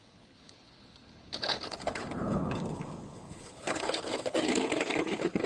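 Blizzard wind gusting hard across the microphone, with the scrape and crunch of a plastic snow shovel pushing snow. The noise surges loudly about one and a half seconds in, eases, and surges again about four seconds in, then cuts off abruptly.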